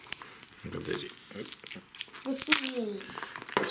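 Crinkling and rustling of a toy surprise ball's plastic wrapper as hands handle it and open its first layer, with one sharp click about a third of a second in.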